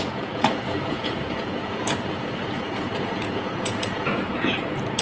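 Eating by hand from a metal plate: about six sharp, separate clicks as fingers mix rice and crunchy chanachur against the plate, over a steady low hiss.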